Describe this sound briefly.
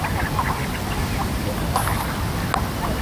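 Ducks giving a scattering of short, soft quacks and calls.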